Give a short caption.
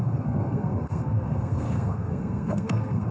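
Street traffic running steadily past.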